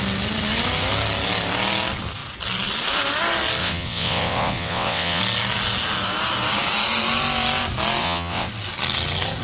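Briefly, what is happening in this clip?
Several demolition-derby mini truck engines revving up and dropping back again and again, overlapping one another, as the trucks drive and push through the dirt.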